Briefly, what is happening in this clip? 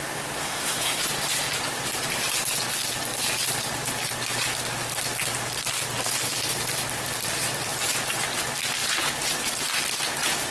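Cellophane crinkling in short, scattered crackles.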